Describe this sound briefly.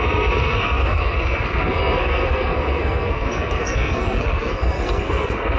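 Jet airliner's engines at takeoff thrust on the takeoff roll, passing by and heading off down the runway. A deep rumble runs under a whine that slowly falls in pitch as the jet goes past.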